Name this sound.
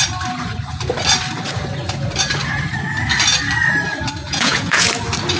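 knife cut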